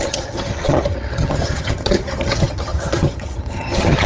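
A small cardboard box being handled and cut open with a utility knife: scattered knocks, scrapes and rustles of cardboard, with a sharper knock about a second in.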